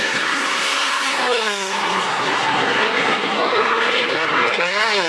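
Drift car sliding under power: the engine runs at high revs with tyres screeching as the car slides. The engine pitch falls about one and a half seconds in, then wavers up and down near the end as the throttle is worked.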